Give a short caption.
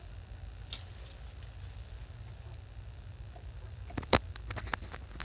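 Hands handling ridged luffa fruits and vines.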